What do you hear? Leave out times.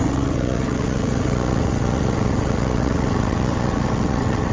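Craftsman LT1000 lawn tractor's 24 hp V-twin engine with dual exhaust, running steadily under way, heard from the driver's seat.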